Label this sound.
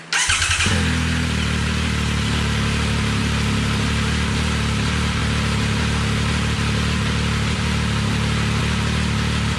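motorcycle engine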